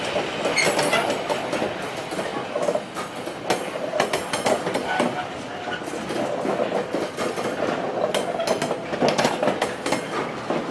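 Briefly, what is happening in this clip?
Container freight train's wagons rolling past close by, with a steady rumble of wheels on rail and an uneven run of clicks and clatter as the wheels cross rail joints.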